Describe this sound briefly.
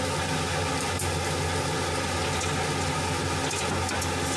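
Steady low hum and hiss of running kitchen equipment at the stove.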